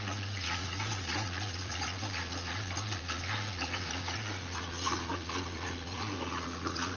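Candy front-loading washing machine taking in water on its last rinse: a steady rush of running water with a constant low hum underneath.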